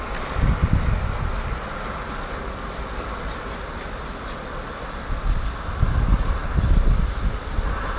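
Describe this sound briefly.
Class 143 electric locomotive and its double-deck coaches passing close and pulling away, with a steady electric hum from the locomotive's traction equipment over the rolling noise, fading gradually as the train recedes. A couple of low rumbling bursts come later on.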